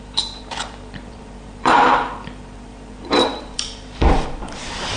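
A mug set down on a table with a clunk about one and a half seconds in, among a few lighter clicks and knocks of handling; a duller thump near the end, followed by a soft rustle.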